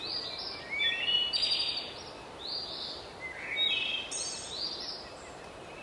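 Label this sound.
bird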